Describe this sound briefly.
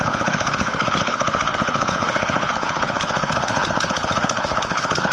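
Engines of a site concrete mixer and its material-hoist winch running steadily with a fast rattling pulse.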